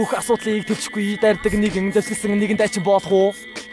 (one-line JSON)
{"title": "Hamlet-Rap at Zaisan, Ulaanbaatar, Mongolei - Hamlet", "date": "2013-09-08 16:29:00", "description": "Some Students rapping the famous Hamlet-monologue during the performance 'I am Hamlet'", "latitude": "47.88", "longitude": "106.92", "altitude": "1356", "timezone": "Asia/Ulaanbaatar"}